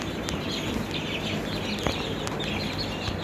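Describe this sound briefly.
A brooder full of five-week-old chicks (Barred Plymouth Rocks, Golden Buffs and Easter Eggers) peeping and chirping all together. Many short high calls overlap without a break, over a low steady hum.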